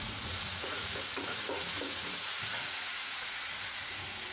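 Onion-tomato masala with green peas sizzling in a kadai while a wooden spatula stirs it. A few short scrapes and taps of the spatula against the pan come between about one and two seconds in.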